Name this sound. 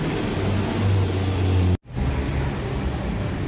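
traffic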